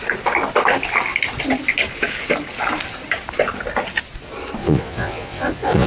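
A litter of young American Collie puppies making faint squeaks and whimpers among scattered small clicks and rustling. A single sharper knock sounds near the end.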